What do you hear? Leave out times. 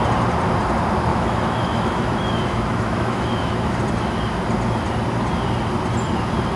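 Steady hum of distant light traffic.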